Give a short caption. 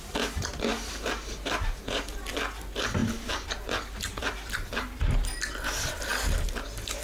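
Close-miked hand mixing basmati rice into dal on a plate: a dense run of wet squishing and clicking.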